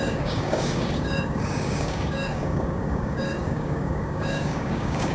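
Patient monitor's pulse oximeter beeping with the pulse: short, high beeps about once a second over a low steady hum, with a few soft hissing rushes between them.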